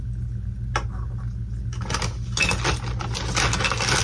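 Small hard model parts clinking and a plastic bag rustling as a hand rummages through a bag of kit pieces. There is one click about a second in, and a dense clatter from about two seconds in, over a steady low hum.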